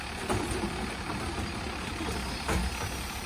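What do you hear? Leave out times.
Automated side-loader garbage truck at work: diesel engine running and the hydraulic lift arm working as a cart is emptied.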